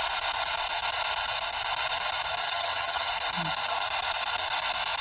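Steady hiss of radio static with a quick, even flutter, heard while waiting for a spoken reply, as in a spirit-box session.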